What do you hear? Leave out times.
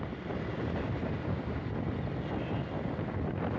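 Wind buffeting the microphone of a moving vehicle, over a steady rumble of engine and road noise.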